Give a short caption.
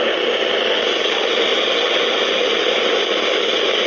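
Steady radio static: an even hiss from a radio receiver with no signal coming through.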